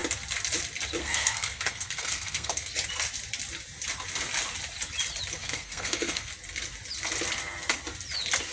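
Corded electric hair clippers running faintly as they shave a head close, with several short, high falling chirps now and then.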